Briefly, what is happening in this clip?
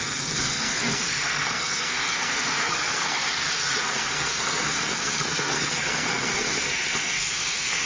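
Oxy-fuel cutting torch on a Victor DC2400 duplicator hissing steadily as its oxygen jet cuts through 4-inch-thick metal plate.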